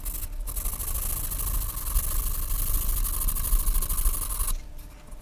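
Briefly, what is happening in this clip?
Graphite pencil scratching on drawing paper.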